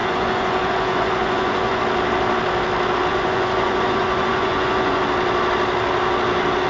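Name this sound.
milling machine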